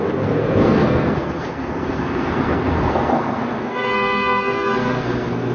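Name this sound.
vehicle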